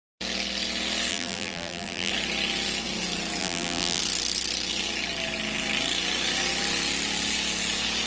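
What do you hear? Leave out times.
Modified garden tractor's engine running hard and steady under load as it pulls a sled.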